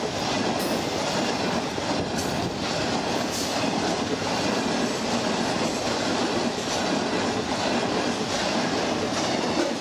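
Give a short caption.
Freight train of copper concentrate container wagons rolling past close by: a steady rumble and rattle of steel wheels on the rails, with scattered sharp clicks and clacks as the bogies pass.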